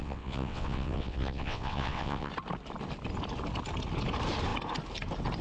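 Mountain bike riding over a rough, rocky trail: a continuous dense clatter of small knocks as the tyres and bike rattle over stones, with steady rushing noise underneath.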